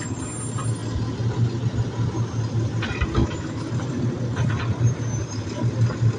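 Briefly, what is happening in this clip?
Automated side-loader garbage truck running steadily.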